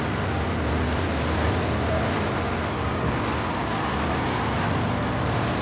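Steady road traffic on a busy city boulevard: cars running past in an even low noise, with no single vehicle standing out.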